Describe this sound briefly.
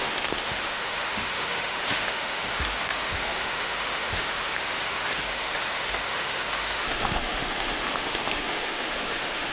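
Heavy tropical rain falling on rainforest foliage: a steady hiss with many scattered, sharp drop taps on the leaves.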